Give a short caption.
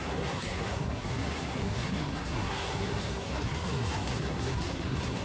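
Freight cars, coil cars and covered hoppers, rolling past with steady wheel clatter and rumble.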